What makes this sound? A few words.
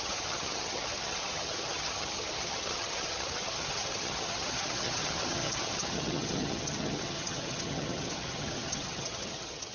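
rain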